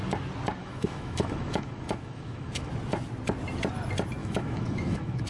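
Cleaver chopping crisp-skinned roast pork on a wooden chopping block, in steady strokes about three a second.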